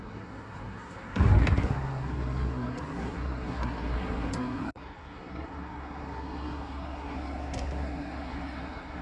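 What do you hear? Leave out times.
Street background noise with traffic rumble.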